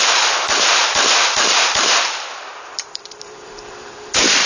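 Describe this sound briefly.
Gunshots.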